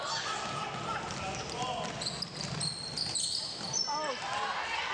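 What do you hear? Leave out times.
Youth basketball game on a gym's hardwood court: the ball bouncing as it is dribbled and sneakers squeaking, under steady shouting and chatter from players and spectators.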